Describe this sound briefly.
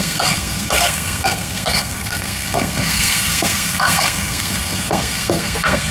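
A slotted metal spatula scraping and clacking against a metal wok while squid and green chillies sizzle in oil.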